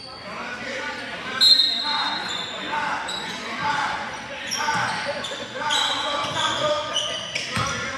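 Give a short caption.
A basketball game in a gym: a ball dribbled on the hardwood court, sneakers squeaking in short high chirps, and players' and spectators' voices, all echoing in the large hall.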